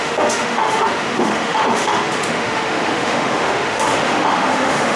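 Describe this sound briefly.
Scattered light metal clinks and taps as brake caliper bolts are started by hand and tools are handled.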